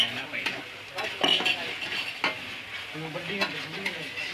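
A spoon scraping and knocking against a frying pan as onion-tomato masala with freshly added spice paste is stirred, the mixture sizzling in the oil. Sharp knocks near the start and about one and a half and two and a half seconds in are the loudest.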